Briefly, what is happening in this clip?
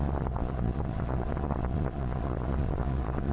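Steady wind buffeting the microphone over a constant road rumble while moving fast downhill.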